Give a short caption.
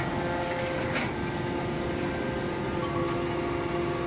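Hydraulic power unit of a scrap-metal baling press: its electric motors drive the hydraulic pumps with a steady whine.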